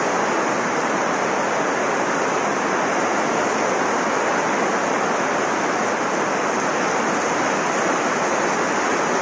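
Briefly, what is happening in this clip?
Muddy floodwater rushing down a steep street: a loud, steady rush of water.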